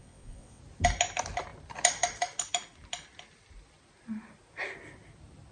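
A measuring spoon tapping against glass while measuring out paprika: a quick run of about ten sharp, ringing clinks lasting a little over two seconds, starting about half a second in.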